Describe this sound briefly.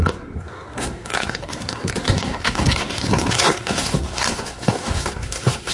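Plastic shrink-wrap and packaging on a Magic: The Gathering set booster box crinkling and tearing as it is opened by hand, in a busy irregular crackle.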